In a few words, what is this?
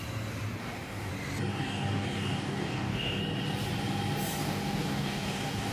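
machine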